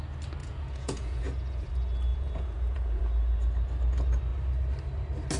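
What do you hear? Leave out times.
A few sharp taps and knocks from a hand tool working against the wooden vent frame, over a steady low rumble.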